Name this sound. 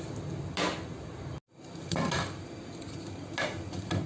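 pressure cooker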